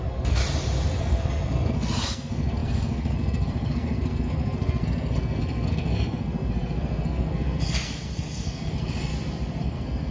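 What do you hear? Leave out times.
A string of Norfolk Southern diesel locomotives rolling slowly past, their engines running with a steady low rumble. Several short, sharp noises break in over it.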